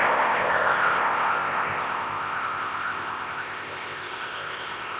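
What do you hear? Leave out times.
Dash 8 turboprop airliner's engines and propellers running as it rolls down the runway, a steady rushing drone that slowly fades as the aircraft moves away.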